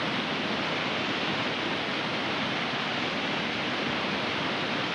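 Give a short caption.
Iguazú Falls cascades rushing.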